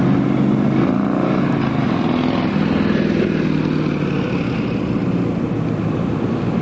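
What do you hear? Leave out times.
Motorcycle engine running while riding.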